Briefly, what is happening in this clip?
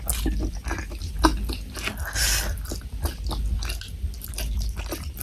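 Close-miked wet chewing and lip smacks from eating soy-braised boneless chicken feet with rice.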